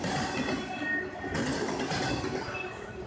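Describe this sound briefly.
Freight train of autorack cars passing fast and close: steel wheels rumbling and clattering on the rails, with brief high-pitched wheel squeals now and then.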